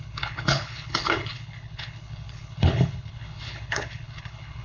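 A few sharp taps and clicks of a glass spice shaker being shaken over a dish and handled, with one louder knock a little under three seconds in.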